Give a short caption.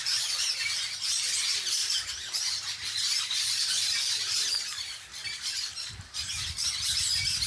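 A flock of parakeets chattering and squawking continuously in a tree.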